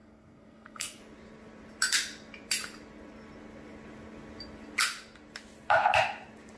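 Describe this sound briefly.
Irregular sharp metallic clicks and clacks of Zippo lighter inserts being pulled out of and pushed back into their metal cases, with a few quick clusters of clicks.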